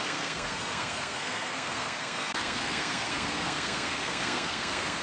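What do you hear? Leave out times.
Steady rush of a tall waterfall, water plunging free onto rock and splashing.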